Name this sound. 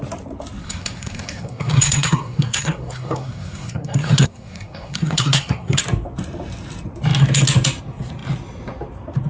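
pipe threader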